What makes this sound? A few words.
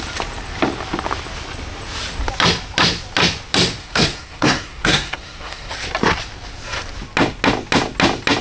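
wood chopping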